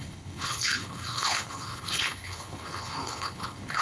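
Close-miked biting and chewing of corn on the cob, a few short crunchy bites spaced under a second apart, the loudest in the first half.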